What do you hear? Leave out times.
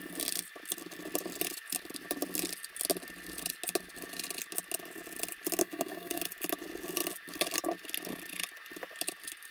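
Rapid small clicks and scrapes of a hand screwdriver turning screws out of a plastic toy blaster shell, with the plastic parts rattling as they are handled.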